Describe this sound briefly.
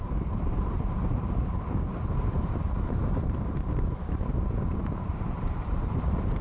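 Wind buffeting hard on a bike-mounted action camera's microphone at about 30–36 mph in a road-bike paceline, mixed with tyre and road noise. A faint steady whine runs underneath.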